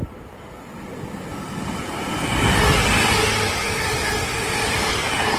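A multiple-unit passenger train running through a station without stopping. Its noise builds over a couple of seconds, stays loud for about three seconds as the cars go by, then fades.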